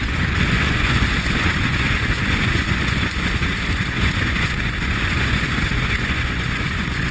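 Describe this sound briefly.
Wind buffeting a camera mounted on the outside of a moving car, over the hiss of tyres on a wet road.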